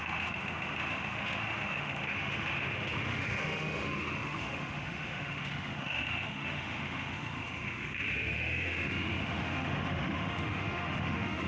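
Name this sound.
tractor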